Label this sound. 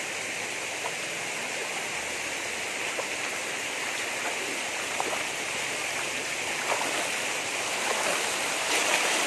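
stream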